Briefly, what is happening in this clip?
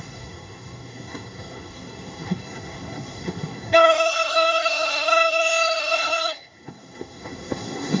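Narrow-gauge steam locomotive whistle.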